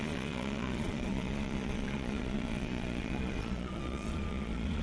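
A steady low engine rumble, as of heavy machinery or a truck running nearby, with a faint thin whine near the end.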